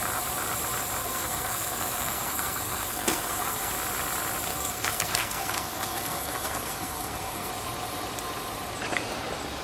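got2b Rockin' It Forever Style Stay Encore Fresh dry shampoo aerosol can giving off a faint, steady fizzing hiss with light crackling on its own after being sprayed, an unexpected after-effect that makes her worry it might blow up. The higher part of the hiss thins about halfway through.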